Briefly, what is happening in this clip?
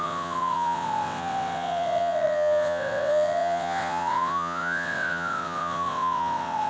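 Fire engine siren wailing.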